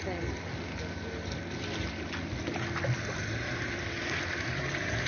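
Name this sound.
motorboat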